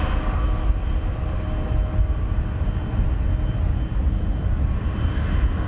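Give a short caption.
Boeing 777-300ER's GE90 turbofan engines running at taxi power as the jet taxis: a steady rumble with a faint thin whine above it.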